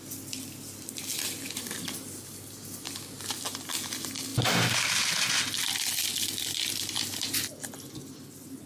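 Foil seasoning sachet crinkling in the hands, then torn open with a loud rip about four seconds in, followed by more crinkling as it is shaken out over the noodles.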